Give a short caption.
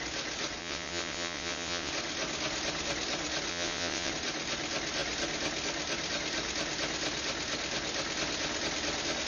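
Outsole stitching machine running, its awl and hooked needle punching and stitching through the boot's outsole, midsole and welt.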